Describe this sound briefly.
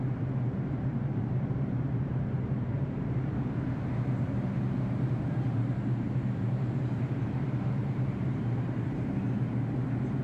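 Steady low hum of a New York City Subway train standing at a station platform with its doors open, under an even station din.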